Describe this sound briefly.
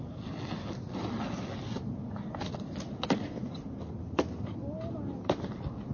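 Cardboard laptop box being torn open along its tear strip.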